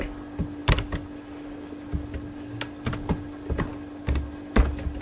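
Computer keyboard being typed on: irregular key clicks, a few a second, with pauses between them. A faint steady electrical hum runs underneath.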